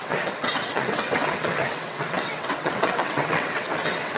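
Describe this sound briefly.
Narrow-gauge passenger coaches and open excursion cars rolling across a wooden trestle: a steady rolling noise of the wheels on the rails with irregular clicks.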